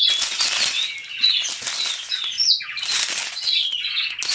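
Pet birds chirping in quick, short high notes, over the crinkle and rustle of small plastic zip bags being handled.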